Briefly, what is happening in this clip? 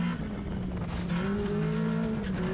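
Race car engine heard from inside the cockpit, running hard at a steady high pitch through most of the stretch.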